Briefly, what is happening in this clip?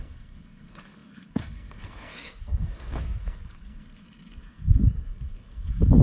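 Handling noise of fence wire and a plastic gate handle being worked at a steel T-post: scattered light clicks and rustles.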